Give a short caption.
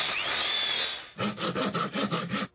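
Carpentry work on wooden furniture.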